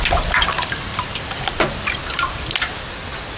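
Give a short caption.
Water trickling, dripping and splashing as raw pieces of cow's head meat are washed by hand in a pot of water and lifted out.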